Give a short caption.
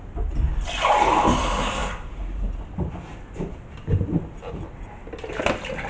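Water splashing as it is poured from a drinking glass into a blender jug of chopped fruit, in two pours.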